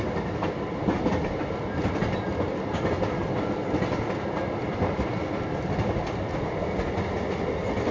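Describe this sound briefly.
Passenger train rolling steadily along the track: continuous rumble and clickety-clack of the car's wheels on the rails, heard from inside an open-sided passenger car.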